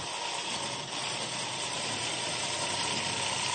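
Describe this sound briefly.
Diesel engines of a backhoe loader and tipper trucks running steadily, with a held whine over them.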